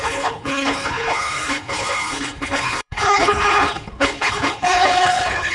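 Indonesian bus telolet horn, a set of multi-tone air horn trumpets, playing a tune of held notes that step up and down in pitch. The sound breaks off sharply for a moment about three seconds in.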